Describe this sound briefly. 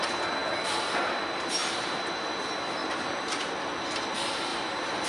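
Automatic croissant production line running: a steady mechanical din with sharp clacks coming at frequent, uneven intervals.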